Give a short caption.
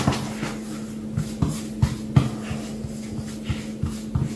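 Hands patting and pressing pizza dough flat on a floured kitchen worktop: a run of soft taps and thumps.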